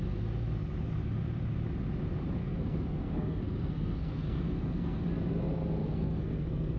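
Motorcycle engine running at a steady speed under a constant rush of wind and road noise, as heard from a bike on the move.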